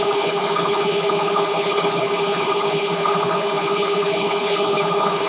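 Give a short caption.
Mill-drill spindle running steadily, a hum with several held tones.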